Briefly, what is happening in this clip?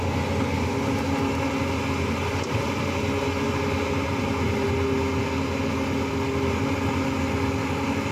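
Tata Hitachi crawler excavator's diesel engine running steadily under working load. A whine rises and fades repeatedly as the boom swings and the bucket digs.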